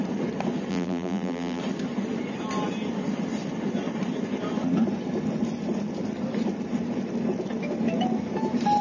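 Steady running noise of a moving passenger train heard from inside the carriage, the wheels rolling on the rails, with a couple of faint clicks about two and a half seconds in and near the end.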